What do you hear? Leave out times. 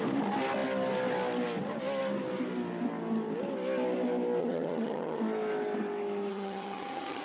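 Historic race car engines running hard as cars pass on a wet track, the engine pitch dropping sharply several times, with a hiss of tyre spray as the cars go by.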